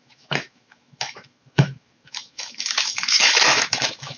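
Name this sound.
card pack wrapper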